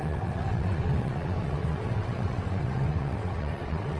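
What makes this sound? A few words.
vehicle engine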